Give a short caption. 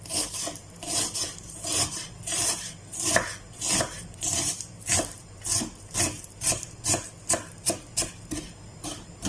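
Kitchen knife dicing a red onion on a wooden chopping board.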